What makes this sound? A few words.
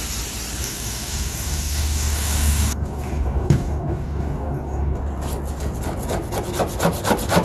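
razor scraper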